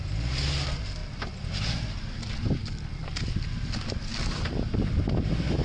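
Wind buffeting the microphone over the engine and tyres of a modified Subaru Liberty crawling up a rocky track, with a few faint knocks.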